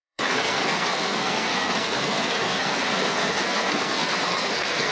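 Shallow river water rushing and splashing over boulders in a rocky streambed: a steady, loud rush that starts suddenly from silence about half a second in.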